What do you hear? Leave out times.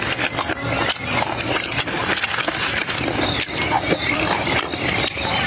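A person chewing raw crab in spicy sour sauce with the mouth full: a steady run of wet smacking and crunching clicks.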